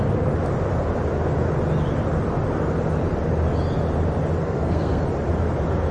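Distant diesel freight locomotives working hard up a steep grade: a steady low engine drone.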